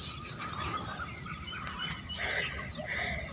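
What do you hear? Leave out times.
Outdoor ambience of birds chirping and insects, with short high chirps repeating now and then over a low rumble.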